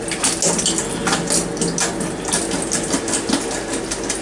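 Liquid from an opened can of tuna trickling and dripping into a kitchen sink as the can is tipped up to drain, with a scatter of faint irregular ticks and small splashes.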